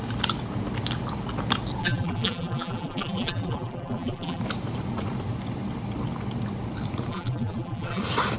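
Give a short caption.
A person eating Chapagetti black-bean instant noodles.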